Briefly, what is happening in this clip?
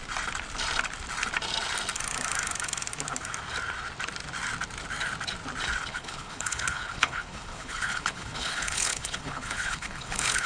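Bicycle ridden along a concrete sidewalk: faint rattle of tyres and drivetrain.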